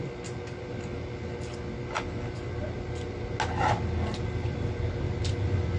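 A plastic spoon scraping and tapping in a food tray of tteokbokki. There are a few light clicks, with the loudest cluster about three and a half seconds in, over a steady low hum.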